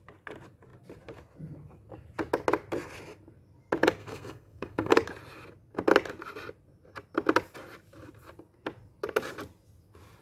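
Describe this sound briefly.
Scissors cutting through a sheet of stiff calendar paper, trimming off the spiral-bound edge in a series of irregular sharp snips.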